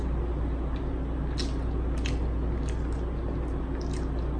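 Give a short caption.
Close-up chewing of a soft omelet, with wet mouth clicks and smacks scattered through, over a steady low hum.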